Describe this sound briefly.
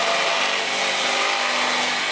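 Electric motor and its belted-together generator running at a steady speed, giving an even hum with a higher whine above it.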